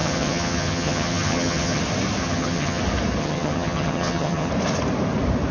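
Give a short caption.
Sea surf washing in steadily, with wind buffeting the microphone.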